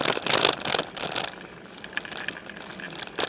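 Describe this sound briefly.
Specialized Stumpjumper mountain bike riding over a dirt singletrack, heard through a camera mounted on its frame: tyres crunching on dirt and the bike rattling over bumps with many sharp knocks.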